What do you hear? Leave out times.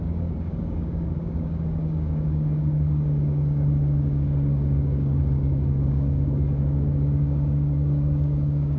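A car driving at speed: a steady engine drone that rises and falls a little in pitch, over a low rumble of road noise.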